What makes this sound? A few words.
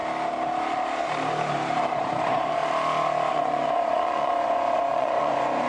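power saw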